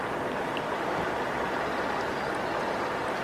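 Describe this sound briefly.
Steady rushing of a fast-flowing river, with a few faint clicks.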